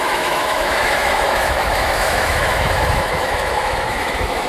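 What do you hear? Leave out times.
Small electric motor and gear drivetrain of a 1/10-scale RC crawler whining steadily as it drives at low speed over wet dirt, with a light low rumble underneath.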